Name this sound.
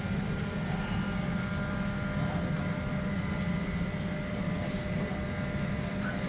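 motorcycle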